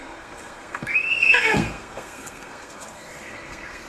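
A Sindhi-breed horse whinnying once, about a second in. The call starts high and falls steeply in pitch over about a second.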